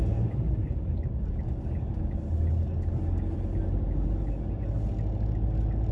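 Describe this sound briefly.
Steady low road rumble of a moving car's engine and tyres, heard from inside the cabin.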